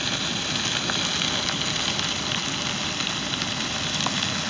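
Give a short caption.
Fire engulfing a 2016 New Holland T175 tracked tractor, burning with a steady crackling hiss and scattered sharp pops.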